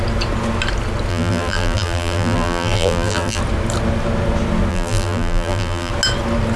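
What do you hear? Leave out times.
Close-up eating sounds of noodle soup: chewing and small mouth noises.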